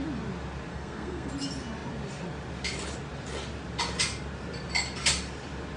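Ramen noodles being slurped in several short pulls, with clinks of chopsticks and a soup spoon against the bowl.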